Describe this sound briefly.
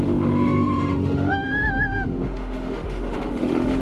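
Open off-road buggy's engine running steadily while driving, with road and wind noise.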